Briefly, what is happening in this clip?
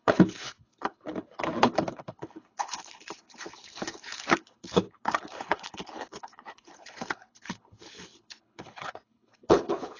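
Cardboard hobby box of Titanium Hockey cards being opened and its foil-wrapped packs pulled out and stacked: irregular crinkling, rustling and light taps of foil and cardboard.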